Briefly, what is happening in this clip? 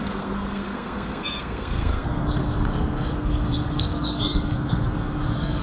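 Small songbirds calling over a steady low rumble.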